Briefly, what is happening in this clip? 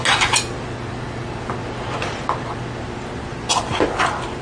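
A utensil scraping and clinking against a cake pan as a chocolate cake is cut, in irregular clusters of sharp scrapes and clicks with short pauses between.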